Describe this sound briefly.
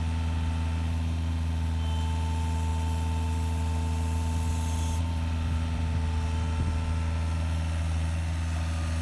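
Hitachi 5.5-tonne mini excavator's diesel engine running steadily while its hydraulics work the five-finger grapple and rotator handling a timber pole, with a faint higher whine that shifts now and then.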